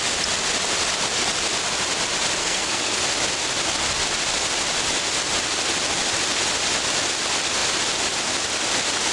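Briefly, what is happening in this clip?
River water rushing over rocks in shallow white-water rapids below a dam: a steady, loud rush.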